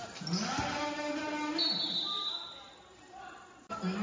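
A basketball dribbled on a hard painted court, two bounces in the first second, under a man's drawn-out shout. A brief high tone sounds about two seconds in.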